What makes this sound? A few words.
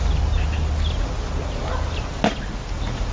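football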